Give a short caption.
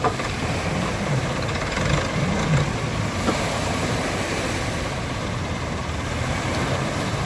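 Farm tractor's engine running and a speedboat's motor coming in, over waves washing up the ramp.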